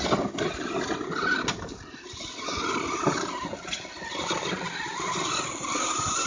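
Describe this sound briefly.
Two 1/10-scale electric RC trucks, a crawler and a basher, driving over a dirt trail: their electric motors whine, rising and falling in pitch with the throttle.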